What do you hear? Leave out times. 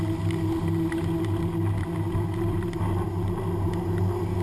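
Steady low drone of a bicycle rolling on a wet road, the bike-mounted camera picking up the knobby tyre's hum and the ride's vibration, with light scattered ticks and rattles.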